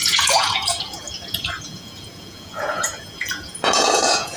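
Fresh lemon juice poured from a steel bowl into a glass: a trickling pour that fades out over the first second and a half, then a louder gush of liquid near the end.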